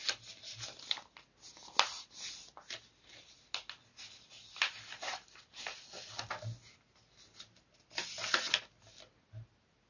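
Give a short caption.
A sheet of A4 paper being folded into a paper airplane: crisp crinkles, rustles and scraping as creases are pressed flat and fingers run along the folds.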